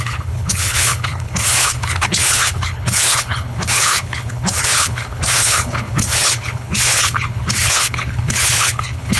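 Short hissing swishes repeating roughly twice a second, a little unevenly, over a low steady hum.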